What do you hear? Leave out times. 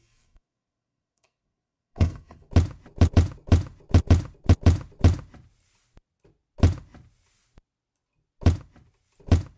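A sampled guitar case slam played back over and over from a software drum sampler: dull, low thuds in uneven runs with short pauses between. Its volume envelope is being cut back to trim the tail, shaping the slam into a kick drum.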